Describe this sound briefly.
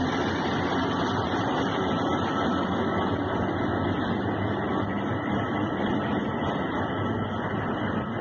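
Diesel shunting locomotive DF7G-C sounding its horn: two short toots.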